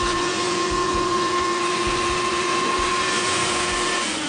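Vacuum cleaner running with a steady whine over rushing air. It is switched off near the end, and its motor winds down, falling in pitch.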